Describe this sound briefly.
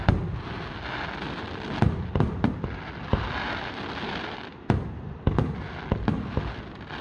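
Aerial firework shells bursting in rapid succession.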